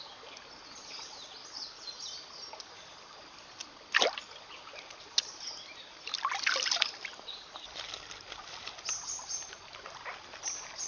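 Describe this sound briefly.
A shallow stream trickling over rocks.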